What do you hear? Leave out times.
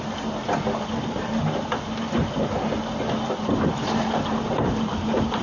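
Hailstones as large as 5 cm pelting hard surfaces in a heavy shower.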